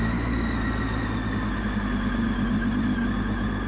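Triumph Tiger 800 XCx's three-cylinder engine running steadily on the move, dropping a little in the first half second, then holding an even note.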